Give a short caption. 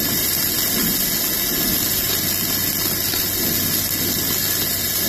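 Burger patty sizzling in a frying pan over the steady hiss of a lit Coleman Dual Fuel 424 camp stove burner.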